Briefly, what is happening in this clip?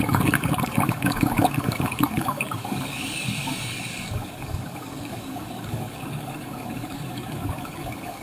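Underwater noise heard through a camera housing.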